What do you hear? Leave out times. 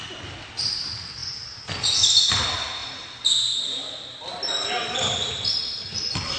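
Basketball dribbled on a hardwood gym floor in short repeated bounces, mixed with players' voices and court noise, echoing in the gymnasium.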